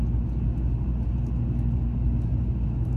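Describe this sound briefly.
Shinkansen bullet train cabin noise at speed.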